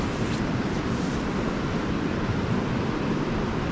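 Steady low rushing noise of wind rumbling on the microphone.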